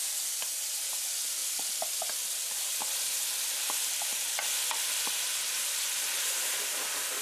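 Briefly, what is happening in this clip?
Curry paste sizzling and frying in hot oil in a pot, stirred with a silicone spoon. The sizzle starts loudly as the paste goes in and holds steady.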